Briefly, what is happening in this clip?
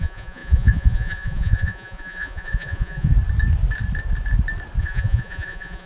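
Small bell on a bird dog's collar jingling in quick, irregular rings as the dog moves through brush.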